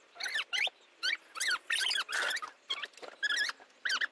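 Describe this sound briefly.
Many short, high-pitched animal squeaks and chirps, coming irregularly and bending up and down in pitch.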